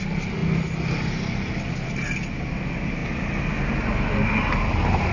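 A small engine running steadily with a low rumble, with a few light clicks and clatter of utensils in the first couple of seconds.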